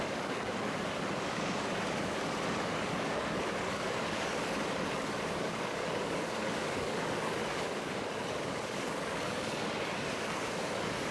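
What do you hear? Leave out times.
Lockheed Super Constellation's Wright R-3350 radial piston engines running steadily at ground idle with spinning propellers, a loud, even drone.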